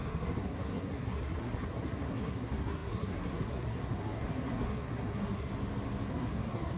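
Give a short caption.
Mobile crane's diesel engine running steadily under load while hoisting a locomotive.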